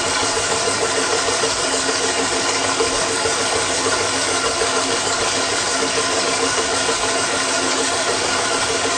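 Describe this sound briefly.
Stainless steel pot heating on an electric hotplate, giving off a steady, engine-like hum over a hiss, much like an engine idling.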